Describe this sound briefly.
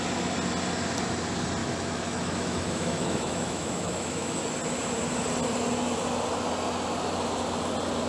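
A construction machine's diesel engine running steadily, with a reversing alarm beeping at even intervals.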